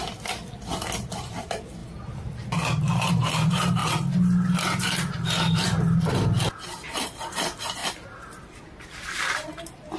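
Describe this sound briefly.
A fish being cut into pieces against an upright curved blade on a banana leaf: a run of short scraping and slicing strokes. A low hum runs under the first two-thirds and cuts off suddenly.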